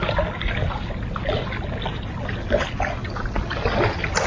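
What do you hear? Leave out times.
Small sea waves lapping against shoreline rocks, a steady wash full of small splashes and trickles.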